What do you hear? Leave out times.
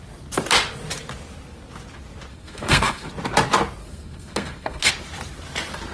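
Faceplate of a Tesla Wall Connector being pressed and snapped onto its clips by hand: a series of irregular clicks and knocks.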